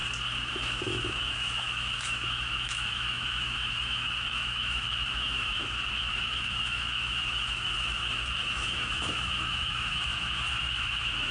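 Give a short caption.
A steady, continuous chorus of frogs calling, a dense high-pitched trilling drone that does not let up.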